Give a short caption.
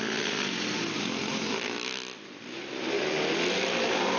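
Racing ATV engines revving hard, their pitch rising and falling again and again as the quads accelerate and back off around the dirt track, with a few brief dips in loudness.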